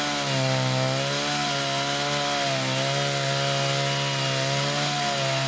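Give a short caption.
Gasoline chainsaw mounted on a chainsaw mill, ripping a log lengthwise under load.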